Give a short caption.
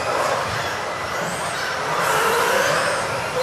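Several electric off-road RC buggies with brushless motors racing. Their motors whine high, rising and falling over and over as they accelerate and brake, over a steady noise of the cars running on the track.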